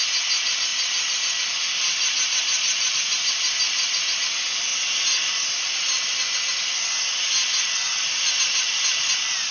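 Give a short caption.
Handheld angle grinder running with its blade held against the flat lathe way surface, grinding off high spots marked with dye as a power-tool stand-in for hand scraping: a steady motor whine over a grinding hiss.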